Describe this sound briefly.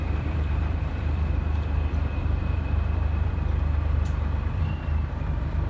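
Heavy Scania and other show-truck diesel engines idling and pulling slowly, a steady deep rumble.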